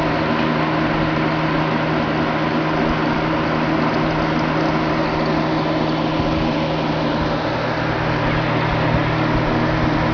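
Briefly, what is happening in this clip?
Aquarium filter running: a steady electric hum over an even hiss of moving water.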